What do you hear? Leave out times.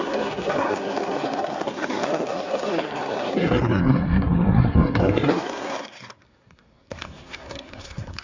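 Stunt scooter wheels rolling over rough asphalt, a steady grinding noise in two long runs with a short break between them.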